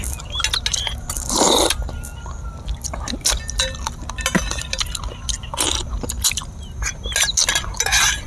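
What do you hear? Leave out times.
Close-miked chewing and crunching of food.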